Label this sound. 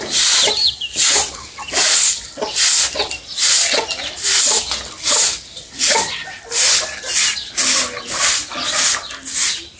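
scraping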